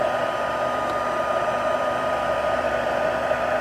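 Stampin' Up! heat embossing tool running steadily, blowing hot air with a faint whine while it melts white embossing powder on cardstock.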